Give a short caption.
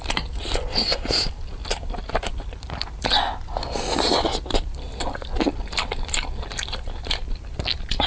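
Close-miked chewing of braised meat, with wet smacking and clicking mouth sounds.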